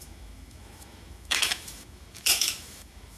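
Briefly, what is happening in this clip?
Hard plastic clicks and short crackles as a small flower-shaped plastic slime container and its snap-on lid are handled. There are several separate sounds.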